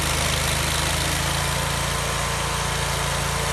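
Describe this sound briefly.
Vermeer stump grinder's engine running steadily while the cutter wheel grinds a stump.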